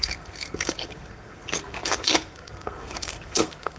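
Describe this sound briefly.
Close-miked chewing of chewy spider conch meat: irregular wet mouth clicks and smacks, with a few longer, louder stretches.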